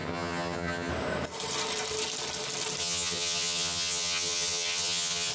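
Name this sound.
frying oil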